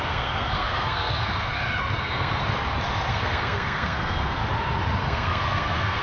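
Basketballs bouncing on hardwood courts amid the steady, echoing din of a large, crowded hall.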